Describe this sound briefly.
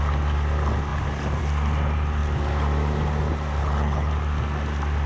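Tohatsu 9.8 hp outboard motor running at a steady speed while the inflatable boat cruises, with a hiss of water and wind over the engine's low drone.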